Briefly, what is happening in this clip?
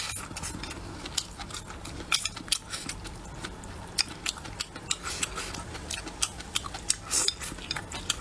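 Close-up eating sounds: chewing and biting braised pork intestines and rice, with quick, irregular wet mouth clicks and smacks and occasional chopstick taps on the bowl.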